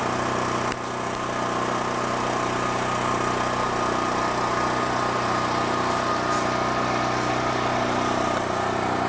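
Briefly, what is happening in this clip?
Compact electric pressure washer running steadily, its motor and pump humming while water sprays.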